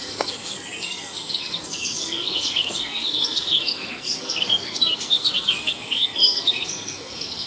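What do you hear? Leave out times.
Dawn chorus of many songbirds in a forest, singing at once: a dense, continuous tangle of chirps, whistles and trills that swells and eases.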